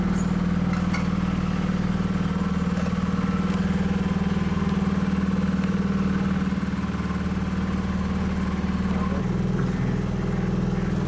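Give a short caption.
A motorboat's engine running at a steady cruising pace: a constant low hum.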